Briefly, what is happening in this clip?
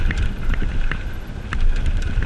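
Mountain bike riding down a rough dirt singletrack: tyres rolling over dirt and stones, with the bike's chain and frame clattering in many irregular sharp clicks over a low rumble and a steady high buzz.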